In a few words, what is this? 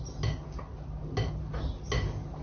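spatula stirring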